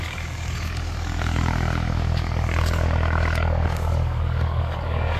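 Medevac helicopter running close by: a steady low hum from its rotor and engine that grows stronger about a second in.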